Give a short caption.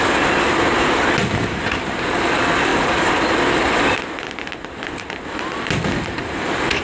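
Aerial fireworks shells bursting.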